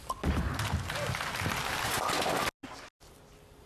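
Bowling ball striking the pins, a thud followed by about two seconds of pins clattering, with crowd shouts near the end; it cuts off suddenly.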